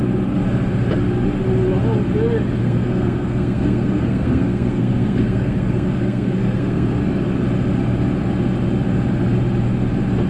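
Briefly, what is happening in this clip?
New Holland 7740 tractor's diesel engine running steadily at working speed while it mows pasture with a bush hog rotary cutter, loud and even throughout.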